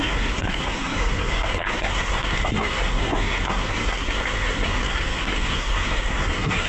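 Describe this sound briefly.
Red fox foraging nose-down on the ground, heard as faint irregular clicks and crackles over a low hiss.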